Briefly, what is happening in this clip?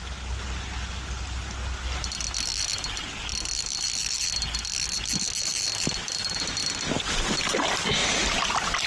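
Hooked trout splashing and thrashing at the lake surface as it is brought to the landing net.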